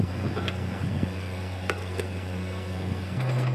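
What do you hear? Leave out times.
An engine running with a steady low hum and scattered clicks.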